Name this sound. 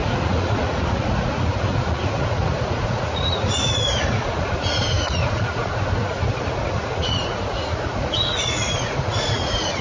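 bird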